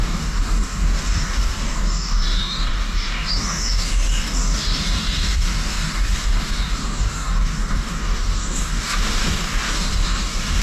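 Small woodland birds chirping and calling faintly, a few short rising and falling calls, over a low steady outdoor background noise.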